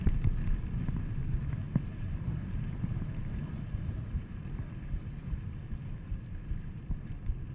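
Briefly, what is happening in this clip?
Trek Fuel EX full-suspension mountain bike rolling fast down a dirt trail, heard from a handlebar-mounted camera: a steady low rumble of wind on the microphone and tyres on dirt, with the bike and mount rattling and knocking over bumps, a few knocks sharper than the rest.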